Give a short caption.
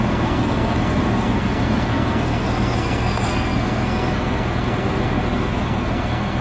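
Large farm tractor diesel engines running steadily, a Claas Xerion 3800 among them.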